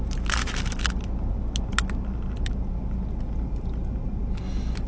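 Steady low rumble of a car idling, heard inside the cabin. A few short paper-wrapper crinkles in the first three seconds as a wrapped sandwich is handled.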